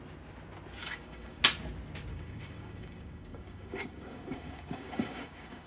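Light handling sounds of packing items into a cardboard shipping box: faint rustles and small knocks, with one sharp click a little under two seconds in.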